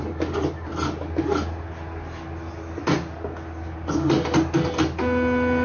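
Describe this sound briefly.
Clicks and knocks as a computerized embroidery machine is handled and its embroidery unit fitted.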